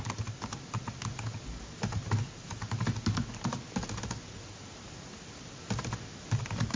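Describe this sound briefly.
Typing on a computer keyboard: quick runs of key clicks.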